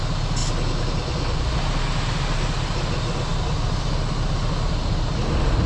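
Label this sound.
truck engine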